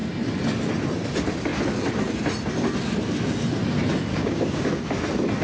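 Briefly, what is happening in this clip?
Alaska Railroad freight train of open-top hopper cars rolling past close by: a steady, loud run of steel wheels on rail with many quick clicks as the wheels cross rail joints.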